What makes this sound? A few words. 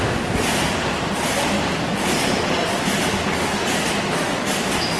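gas engine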